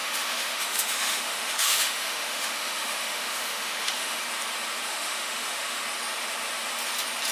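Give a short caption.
Small clicks and handling noises over a faint steady hum while sanding discs are changed.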